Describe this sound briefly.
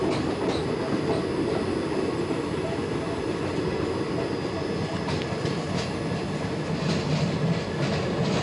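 Passenger train running on the track: a steady rumble of wheels on the rails, with scattered clicks from the wheels over the rail joints.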